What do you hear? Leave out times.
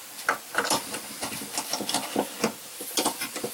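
Small metal parts of a saddle valve clamp — its bracket and screws — clicking and clinking as they are handled and fitted onto a PEX water line.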